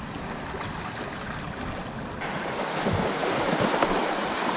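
Small waves washing against a rocky beach, getting louder about halfway through.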